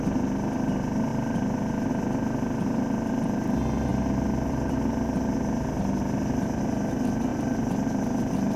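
Small boat's outboard motor running steadily under way, a constant low drone.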